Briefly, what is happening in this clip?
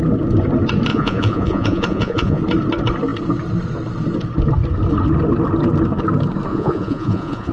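Underwater sound picked up by a diver's camera in its housing: a steady low rumble of water.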